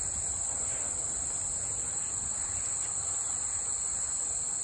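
Steady high-pitched chirring of insects, unbroken, over a faint low rumble.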